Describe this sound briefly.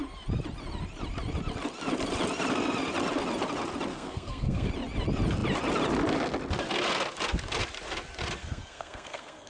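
A Traxxas Slash RC truck's brushless electric motor whining, its high pitch rising and falling with the throttle, over the crunch of its tyres churning gravel and sand.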